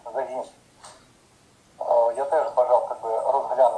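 Speech only: a man talking in a thin, narrow, telephone-like voice, with a pause of about a second in the middle.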